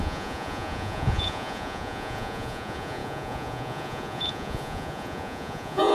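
Approaching train sounding one horn blast of about a second. It starts suddenly near the end and fades out, over a steady rush of wind noise.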